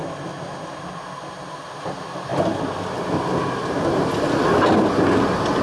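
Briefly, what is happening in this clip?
An older tram approaches and passes close on its rails.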